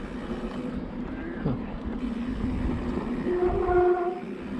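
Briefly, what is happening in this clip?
Specialized Turbo Levo electric mountain bike ridden along a dirt singletrack: a steady hum from the mid-drive motor under the rattle of tyres and drivetrain on the trail.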